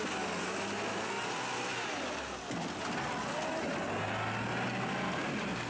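UAZ-469 off-road vehicle's engine running under load as it crawls through deep mud, its revs shifting about two seconds in and then holding steadier, while the front wheel churns in the soil.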